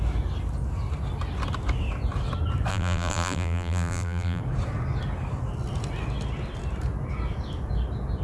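Near-quiet background with faint bird chirps. About two and a half seconds in there is a brief crackly paper rustle as the paper pop-up suitcase is opened.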